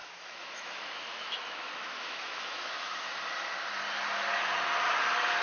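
Airliner jet engine noise, a steady rush with a faint whine, from a Boeing 737-800 rolling down the runway after landing. It dips briefly near the start and swells louder about four and a half seconds in.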